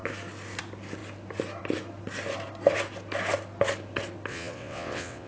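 Baking paper rustling and crinkling as it is fitted into a tart tin, with irregular light knocks and taps.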